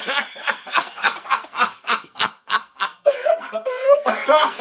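A man laughing hard in quick bursts, about four a second, with a longer, higher, wavering laugh a little past the middle before the bursts resume.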